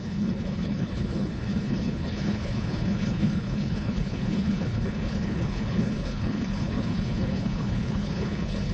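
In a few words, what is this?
steam whistle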